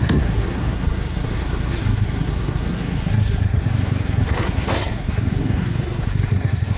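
Motorcycle engine running steadily while riding, a low rumble mixed with wind on the microphone, with a couple of sharp knocks about five seconds in.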